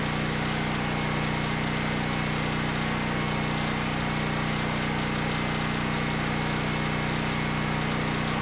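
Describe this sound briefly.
Honda EB6500X generator's single-cylinder engine running steadily under the load of a plugged-in ceramic heater, its auto throttle holding engine speed up. The hum holds one even pitch throughout.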